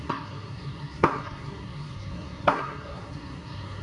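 Three sharp knocks of cricket practice on a hard tiled floor between walls, with a short echo after each; the first is lighter and the second and third, about a second and a half apart, are the loudest.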